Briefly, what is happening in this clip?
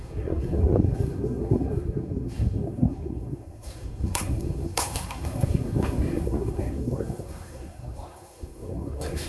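Steel practice swords, a rapier against a jian, striking each other in sparring.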